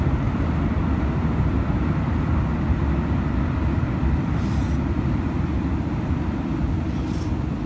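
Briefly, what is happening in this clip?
A steady low rumble, with a few faint short hisses.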